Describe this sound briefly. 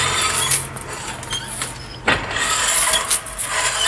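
Cable weight machine in use.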